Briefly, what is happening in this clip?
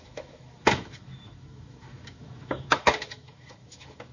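Irregular plastic clicks, knocks and rattles of a laser printer's housing and internal parts being handled and taken apart by hand.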